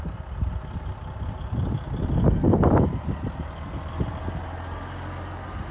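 1989 Ford L9000 semi tractor's diesel engine running as the truck drives slowly past, a steady low rumble. Wind buffets the microphone in irregular gusts, the strongest about two and a half seconds in.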